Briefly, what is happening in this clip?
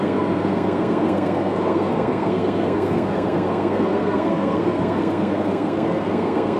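Steady road and engine noise of a vehicle cruising along a highway, heard from inside the vehicle: an even, unchanging drone with no gear changes or sudden events.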